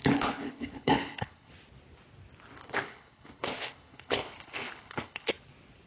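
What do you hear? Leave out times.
Clear slime full of foam beads and glitter being kneaded and stretched by hand.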